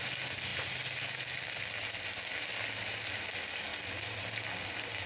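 Freshly added chopped onions sizzling in hot oil with whole spices in a pressure cooker: a steady frying hiss with fine crackles, slowly easing off as the onions settle into the oil.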